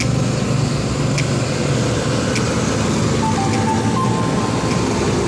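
An engine running steadily with a low hum, with a light tick about once a second.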